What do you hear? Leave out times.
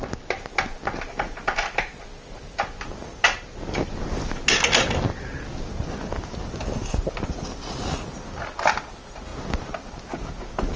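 Timing belt cover on a VW Cabriolet's engine being pulled and wiggled loose by hand: irregular plastic clicks and knocks.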